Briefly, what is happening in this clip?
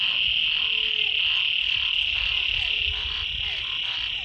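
Dense chorus of frogs calling from rain-flooded ground.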